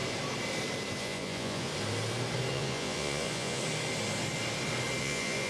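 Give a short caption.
Airbus A320 jet engines running, a steady high whine over a broad rumble.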